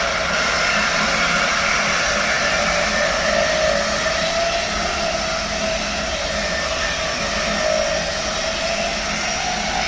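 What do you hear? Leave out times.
GTO inverter whine of a DB Class 101 electric locomotive's Adtranz/ABB MICAS-S traction converter, heard from the coach coupled behind it: several tones that waver slightly in pitch over the steady rumble of the running train.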